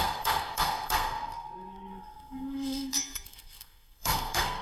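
Hammer blows on metal as a part is driven into a small two-stroke engine's crankcase assembly during a rebuild: four quick strikes about three a second, a pause, then four more near the end, each leaving a brief metallic ring.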